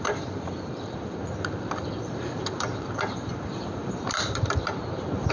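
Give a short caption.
Scattered small clicks and taps of hands fitting and seating the oil-bath air filter housing on a diesel tiller engine, which is not running.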